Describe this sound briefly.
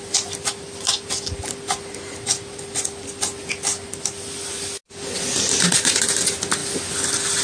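Slime being scooped out of plastic tubs and worked into a glass dish: sticky clicks, crackles and squelches with taps of the plastic containers.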